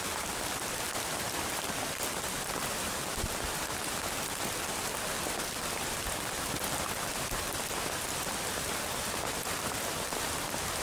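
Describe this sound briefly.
Steady rain falling in the forest, a constant hiss with many small drop taps.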